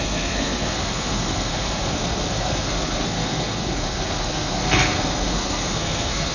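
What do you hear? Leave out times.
Steady loud roar of a glass furnace and its blowers in a glassworks.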